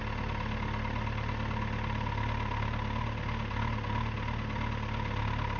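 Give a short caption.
Loadall telehandler's diesel engine running steadily at low revs, with a steady higher whine over its hum.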